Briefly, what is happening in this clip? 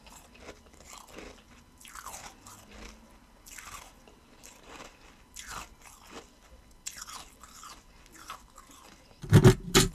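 Close-miked chewing of a mouthful of ice.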